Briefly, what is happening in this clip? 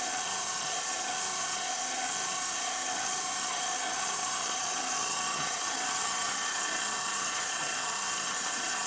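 Steady, constant machine noise: an even hiss with several unchanging tones running through it, like a motor or fan running continuously in a workshop.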